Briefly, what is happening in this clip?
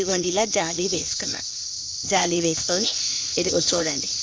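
Steady high-pitched chirring of an insect chorus, crickets, sounding without a break, with a person's voice talking in short stretches over it.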